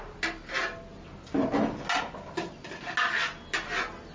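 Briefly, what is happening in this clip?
A metal spoon knocking and scraping against aluminium cooking pots as food is scooped from one pot into another: a series of irregular clinks and scrapes.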